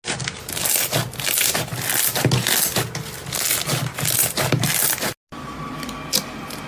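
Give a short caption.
Hands stretching, squeezing and kneading slime.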